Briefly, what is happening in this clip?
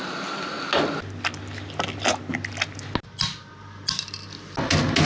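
Metal meat pounder mashing cooked mutton in a stainless steel pot: scattered sharp knocks.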